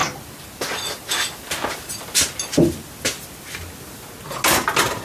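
A few separate sharp clicks and knocks of metal hand tools being picked up and handled, a pin punch among them, spaced irregularly, with the loudest knocks near the end.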